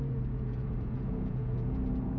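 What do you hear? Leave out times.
VW Golf GTI TCR's turbocharged 2.0-litre four-cylinder engine working hard on track, heard from inside the car.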